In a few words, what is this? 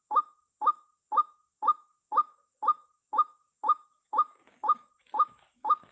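waterhen call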